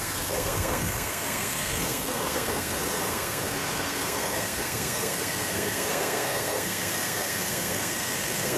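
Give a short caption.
High-pressure washer jet spraying water onto the tractor's body and tyres: a steady hiss that swells and dips a little as the jet moves, with a faint steady whine under it.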